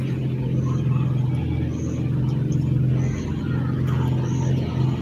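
An engine running steadily with a low hum, with faint short high chirps over it about once a second.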